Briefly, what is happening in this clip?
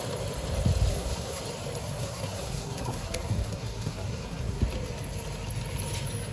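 G-scale LGB garden-railway trains running along outdoor track, with a steady high-pitched squeal and light rattling.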